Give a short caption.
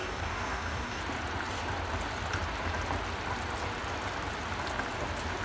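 Pot of chicken and shiitake mushrooms simmering in its braising liquid.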